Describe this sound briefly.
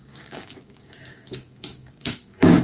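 Thin protective plastic film being peeled off a diecast model car: scattered small crinkles and crackles.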